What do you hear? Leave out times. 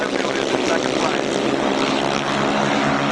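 A pack of solo grasstrack racing motorcycles, with single-cylinder engines, running flat out together in a steady droning chorus whose pitch shifts slightly as the riders slide through the bends.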